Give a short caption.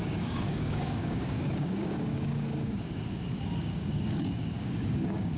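A pack of motorcycles, mostly sport bikes, riding past together, many engines running loud at once.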